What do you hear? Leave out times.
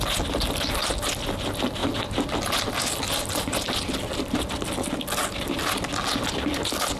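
Several guinea pigs chewing and biting into a slice of watermelon: a dense, irregular run of small crunches and clicks.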